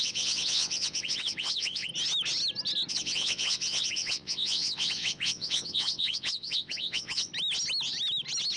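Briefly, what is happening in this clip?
A green leafbird (cucak ijo) singing continuously: a loud, fast, unbroken stream of varied chirps and trills.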